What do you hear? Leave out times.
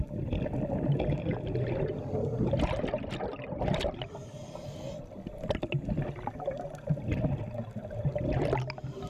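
Underwater ambience heard through a diving camera.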